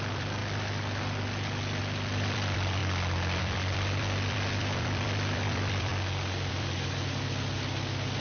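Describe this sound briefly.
Supermarine Spitfire's Rolls-Royce Merlin V12 engine running on the ground during a run-up, propeller turning, power set by the throttle.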